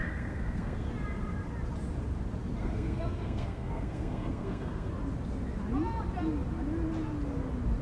berlin, wildmeisterdamm: gropiushaus, innenhof - the city, the country & me: inner yard of gropiushaus
playing kids, worker loads logs on a truck
the city, the country & me: august 3, 2011